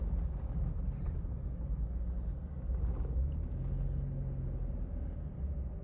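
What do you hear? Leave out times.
A car driving on a paved road, heard from inside: a steady low rumble of engine and road noise with a faint steady hum above it.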